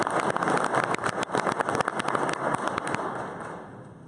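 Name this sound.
applause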